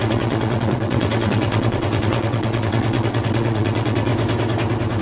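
A steady low hum with an even hiss over it, unchanging throughout, with no distinct knocks or strokes.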